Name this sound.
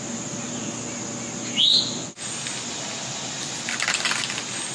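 spray paint can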